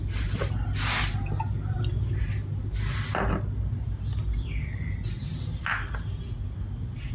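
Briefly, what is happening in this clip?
A spoon clinking and scraping against an enamel plate as sauces and chopped garlic and chilies are spooned onto raw morning glory: three sharp clinks.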